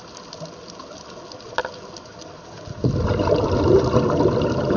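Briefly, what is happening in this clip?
A scuba diver's breathing.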